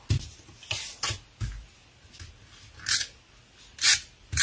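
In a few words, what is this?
tape runner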